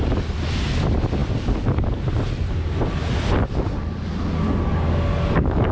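Wind buffeting the microphone in gusts over the rush of spray and choppy waves along the hull of a Stabicraft 2050 Supercab aluminium boat running through rough water.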